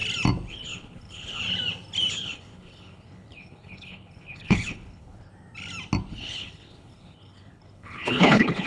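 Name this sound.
toy motor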